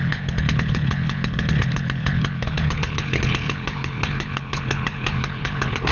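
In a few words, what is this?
chainsaw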